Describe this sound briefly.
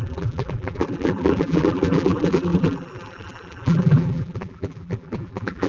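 Fireworks display: aerial shells bursting with deep booms over a dense, continuous run of sharp cracks and crackling.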